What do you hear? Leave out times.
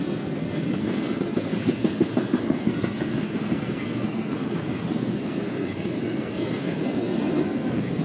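Double-stack intermodal container freight cars rolling past close by, with a steady rumble and clatter of steel wheels on the rails.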